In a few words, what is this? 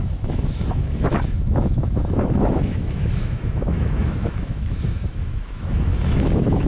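skis on snow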